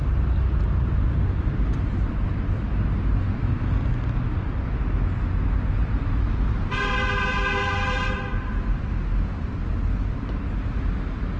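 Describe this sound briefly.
Steady low rumble of road traffic.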